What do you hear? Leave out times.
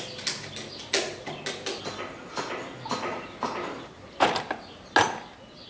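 Screws clicking and rattling against each other in a plastic tub as they are picked out by hand.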